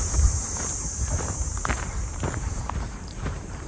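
Footsteps of a person walking on a path, with a steady high-pitched insect chorus in the background.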